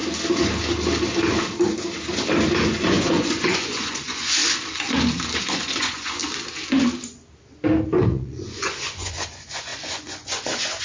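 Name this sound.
water tap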